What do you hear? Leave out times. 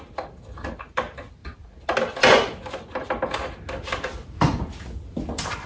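Small screws being put back into a plastic trim cover on a motorcycle's dash by hand: irregular light clicks, taps and rattles of metal screws and plastic, in short clusters with pauses between.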